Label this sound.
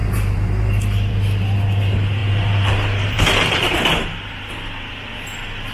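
vehicle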